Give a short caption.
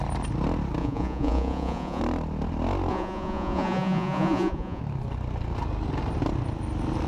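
Motocross bike engines revving hard as they ride the track, their pitch repeatedly climbing and dropping with throttle and gear changes.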